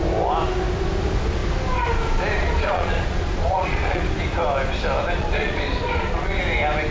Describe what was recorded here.
the steve henshaw gold cup 2022 ... 600 group two practice ... dpa 4060s on t-bar on tripod to zoom f6 ...